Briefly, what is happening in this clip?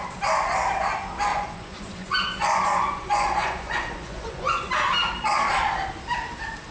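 Puppies yipping and barking in quick runs of short, high-pitched calls during rough play, a short burst early on.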